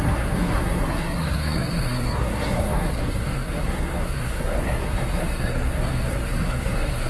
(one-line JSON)
{"title": "富泉飯店, 礁溪鄉德陽村 - Traffic Sound", "date": "2014-07-21 18:56:00", "description": "In front of the hotel, Traffic Sound\nSony PCM D50+ Soundman OKM II", "latitude": "24.83", "longitude": "121.77", "altitude": "14", "timezone": "Asia/Taipei"}